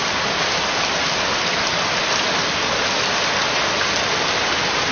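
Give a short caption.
Recording of steady rain falling on a surface, an even hiss with small drop ticks scattered through it.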